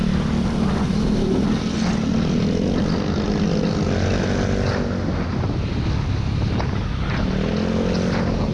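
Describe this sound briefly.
Motorcycle engine running while riding, with heavy wind rumble on the microphone; the engine note swells and falls a few times.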